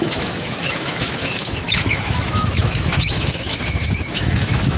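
Caged birds fluttering their wings, with scattered short high chirps and a quick trill of chirps about three and a half seconds in.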